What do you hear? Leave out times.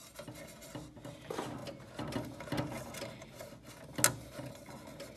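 A hand fumbling among wires inside a sheet-metal cabinet, tugging at a stubborn push-on wire connector on a speaker terminal.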